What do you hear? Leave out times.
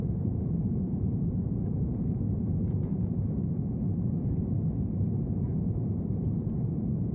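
Steady airliner cabin noise at cruise: the even rush of airflow and engines heard from inside the passenger cabin.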